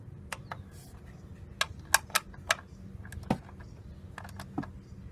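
Inch-pound torque wrench on a socket extension clicking as the ignition coil's hold-down bolt is tightened: about ten sharp, irregular metallic clicks, the loudest about two seconds in.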